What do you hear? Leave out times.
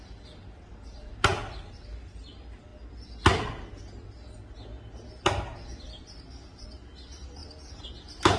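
Axe chopping into the wood of a felled mango tree.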